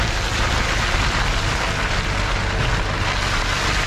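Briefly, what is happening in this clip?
Lada Niva driving along a muddy dirt track: steady engine rumble and tyre noise under heavy wind buffeting on a camera mounted outside the car.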